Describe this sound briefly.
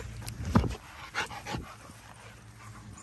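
A dog, likely a lab mix, panting hard while playing.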